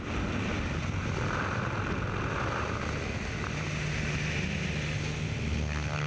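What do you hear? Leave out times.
Single-engine propeller plane's engine running at jump power, with a loud steady rush of wind through the open door and across the camera.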